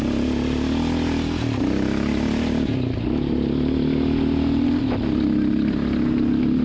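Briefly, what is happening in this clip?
Sport ATV's engine running and revving on a dirt track, its pitch rising and falling with the throttle.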